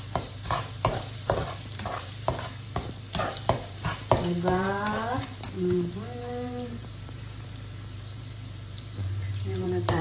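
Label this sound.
frying pan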